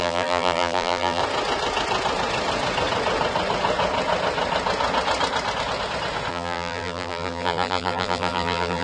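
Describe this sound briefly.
John Deere 730 two-cylinder tractor engine running as the tractor is driven slowly, with an even, rapid beat.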